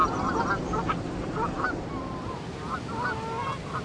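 Canada geese giving a series of faint, short honking calls, with a brief lull about two seconds in.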